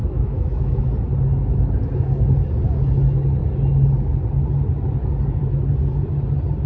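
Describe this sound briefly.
Steady low background rumble with a constant low hum, unchanging throughout.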